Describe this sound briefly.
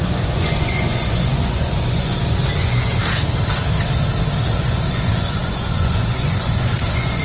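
Outdoor forest ambience: a steady high drone of insects over a low rumble, with a few faint short chirps and occasional small clicks.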